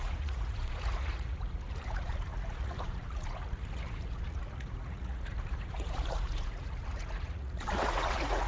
Unnamed Road, Croton-On-Hudson, NY, USA - Hudson Croton Point
The Hudson hits the beach at Croton Point in gentle waves. The resonant vibration, hum, and pulses of the trains and machines' big diesel engines along the shore are ever-present.
This recording was taken during artistic research together with Bruce Odland (O+A).
New York, United States, November 2019